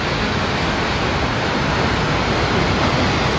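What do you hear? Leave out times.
Steady rushing of Kegon Falls, a tall waterfall plunging down a cliff face.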